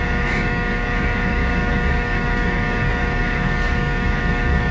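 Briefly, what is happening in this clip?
Steady electric hum with a whine of several constant tones, like a motor running without a break.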